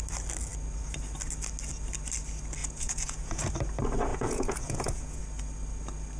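Light clicking and scratchy rustling as fingers work a strip of paper under a contact of a wafer switch, paper and metal tags rubbing. There is a denser patch of rustling about four to five seconds in, over a steady low hum.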